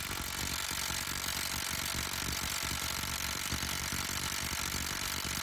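Hyper Tough 12V 3/8-inch brushless cordless impact wrench hammering steadily under full load, working to break loose a bolt torqued to 250 ft-lb while running on a partly drained battery.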